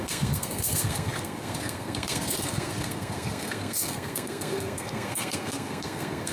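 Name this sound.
clicks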